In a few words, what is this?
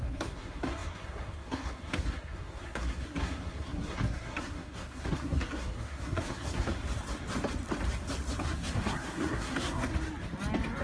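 cattle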